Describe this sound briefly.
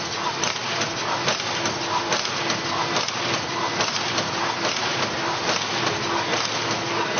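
Automatic powder and liquid sachet filling and packing machine running through its cycles.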